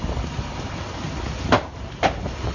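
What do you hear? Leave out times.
A big structure fire burning.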